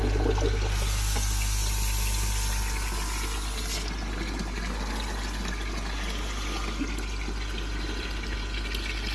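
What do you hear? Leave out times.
Water trickling and splashing steadily over a low hum.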